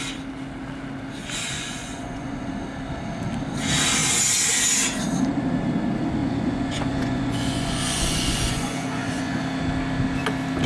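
DB Class 628 diesel multiple unit rolling slowly past along the platform, its diesel engines humming steadily. Bursts of hiss come and go over the hum, the loudest about three and a half seconds in.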